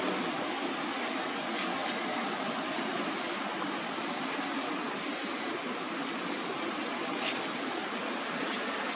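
Steady outdoor background hiss with a short, high rising chirp repeated about once a second.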